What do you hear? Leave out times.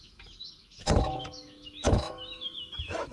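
Small birds chirping and singing outdoors, with a few sharp knocks from work at hand.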